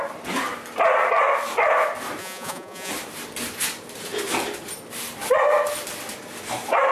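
Dog barking at a broom: two sharp barks about a second in, then more barks near the end, with softer scratching and rustling between them.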